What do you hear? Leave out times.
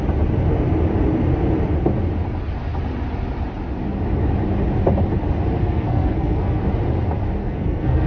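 Steady low road and engine rumble of a car driving on a highway, heard from inside the cabin, with a few faint ticks.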